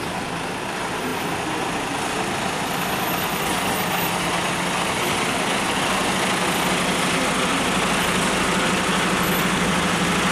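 Diesel engine of an Iveco 510 truck tractor running as the truck creeps slowly up and pulls in close, a steady low engine hum that grows gradually louder as it nears.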